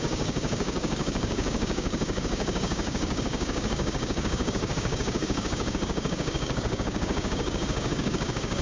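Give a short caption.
CH-46E tandem-rotor helicopter running on the ground with both rotors turning: a rapid, steady chop of the blades over the high whine of its twin turboshaft engines.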